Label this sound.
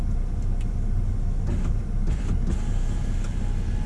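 car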